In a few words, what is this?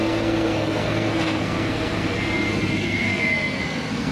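truck engine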